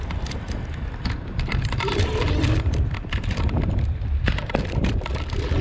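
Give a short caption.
Dualtron Raptor 2 electric scooter riding over asphalt, heard from beside its front wheel: a steady deep rumble of wind and tyre on the road, with frequent knocks and rattles as the wheel goes over rough patches.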